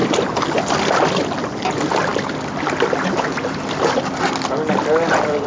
Askar, Bahreïn - Port de pêche - Askar - Bahrain
Askar - Barhain - ambiance du soir - port de pêche
المحافظة الجنوبية, البحرين, May 2021